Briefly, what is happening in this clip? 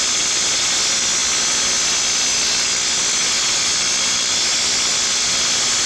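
TIG welding arc burning continuously, a loud, steady hiss and buzz with a constant underlying hum.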